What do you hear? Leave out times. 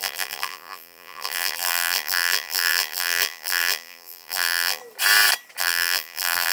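Industrial single-needle sewing machine top-stitching a folded fabric strap in many short stop-start bursts, its motor pitch rising and falling with each burst.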